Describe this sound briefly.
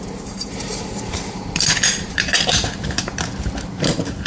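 Irregular clicks, taps and light scrapes of a circuit board and LCD module being handled and pushed into a blue aluminium watt-meter case, metal and plastic knocking against each other.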